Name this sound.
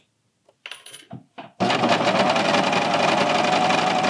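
serger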